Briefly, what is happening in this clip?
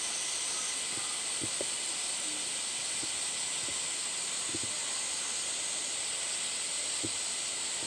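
Summer cicada chorus: a steady, high, sizzling hiss that holds unchanged throughout, with a few faint soft clicks scattered through it.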